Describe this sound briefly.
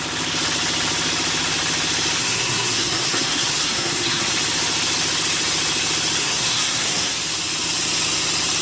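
Sawmill band saw running and cutting lengthwise through a log: a steady machine drone with the hiss of the blade in the wood.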